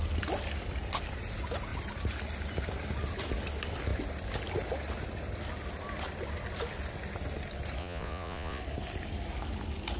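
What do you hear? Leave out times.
Outdoor ambience.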